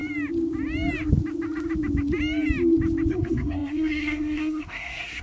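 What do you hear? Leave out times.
Greater prairie-chickens booming.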